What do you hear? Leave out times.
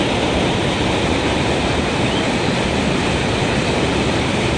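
Floodwater rushing steadily past concrete sluice pillars, an even rushing noise with no breaks.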